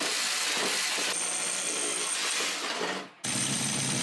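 Corded rotary hammer with a 4-1/4 inch hole saw boring into a brick wall: it runs loud and steady, stops briefly about three seconds in, then starts again with a low hum and a thin high whine.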